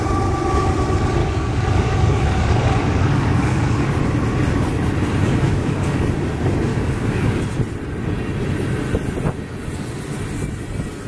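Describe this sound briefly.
Air horn of a Union Pacific GE AC45CCTE (ES44AC) diesel locomotive sounding for a grade crossing in several blasts.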